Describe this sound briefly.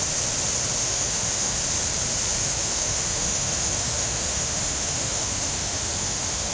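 Fountain water pouring over a stone ledge into a pool: a loud, steady rushing hiss.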